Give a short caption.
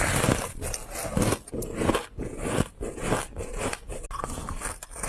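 Close-miked biting and crunching of packed, snow-like shaved ice: a dense run of crisp crunches that keeps going with only brief gaps.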